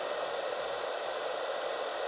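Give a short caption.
A steady, even rushing hiss that does not change.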